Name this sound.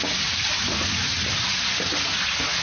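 footsteps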